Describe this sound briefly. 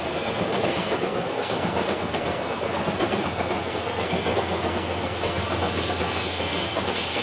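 A train running past, a continuous loud rumble and rattle of wheels on rails for the whole stretch.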